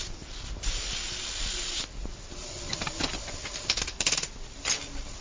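Air plasma cutter hissing as it cuts through a steel horseshoe, stopping briefly and starting again in the first two seconds, then a weaker hiss. About four seconds in comes a quick run of sharp taps as slag is knocked off the cut edge.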